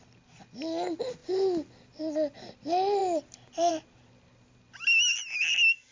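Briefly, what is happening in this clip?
Baby babbling and laughing in a string of about five short, arching, rising-and-falling coos.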